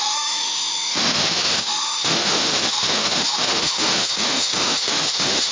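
Bench grinder's abrasive wheel grinding a steel blade in quick repeated strokes, about three a second, with short smoother stretches near the start and near the end.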